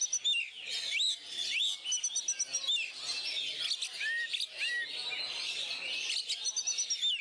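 Oriental magpie-robin (kacer) singing loudly in full burst: a dense run of rising and falling whistled slurs broken by quick rattling series of repeated notes, several times over.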